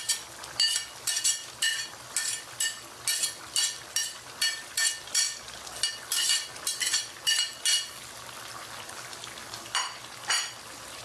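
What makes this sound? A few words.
cooking utensils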